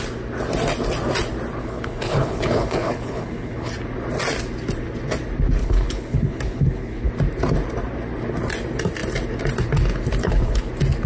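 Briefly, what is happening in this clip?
Dry uncooked rice rustling and pattering as a ferret digs and burrows through it in a plastic tub, in uneven spells with many short sharp clicks, the clicks sharper and more spaced in the last part.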